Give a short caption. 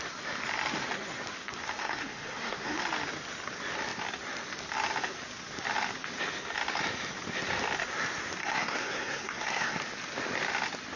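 Mountain bike climbing a steep dirt road under hard pedalling: faint, irregular creaks and crunches from the bike under strain.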